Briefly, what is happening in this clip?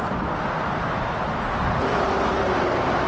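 Motorway traffic: lorries and cars passing steadily.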